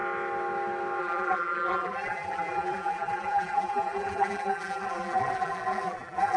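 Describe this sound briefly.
Strasburg Rail Road #90, a 2-10-0 Decapod steam locomotive, blowing its steam whistle for a grade crossing: long, long, short, long, with the last blast drawn out past a brief break. This is the standard grade-crossing whistle signal.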